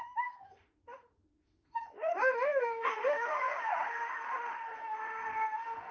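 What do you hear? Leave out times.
Siberian huskies howling long, wavering 'whoooo' calls that rise and fall in pitch, their voices overlapping.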